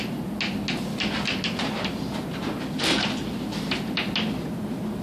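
Chalk writing on a chalkboard: a quick, irregular run of sharp taps and short scratches as letters are formed, with one longer scrape about three seconds in.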